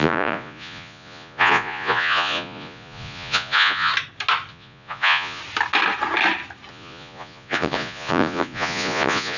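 Irregular plastic knocks, clatter and rustling as an electric kettle's power base and cord are picked up and handled.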